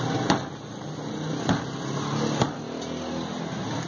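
Steady din of a busy street-food stall with traffic, broken by three sharp knocks about a second apart.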